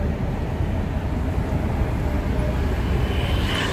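Steady rumble of city street traffic, with a brief hissing swell near the end.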